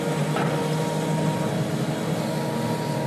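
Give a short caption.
Diesel engines of heavy excavators and an excavator-mounted earth auger rig running steadily.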